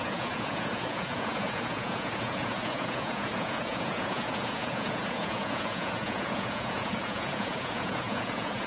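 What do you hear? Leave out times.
Mountain stream rushing and splashing over boulders in a steady, unbroken hiss.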